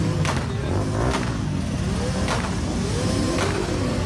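Several motorcycle and car engines revving together, their pitches rising and falling over one another above a steady engine rumble. Four sharp cracks are spaced roughly a second apart.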